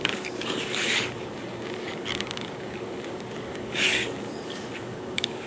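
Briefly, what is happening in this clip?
Fingers rustling and tapping on the paper pages of a spiral-bound booklet: scattered small clicks and a few short brushing rustles.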